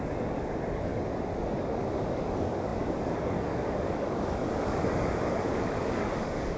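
Steady rush of surf with wind, swelling slightly about four and a half to five and a half seconds in.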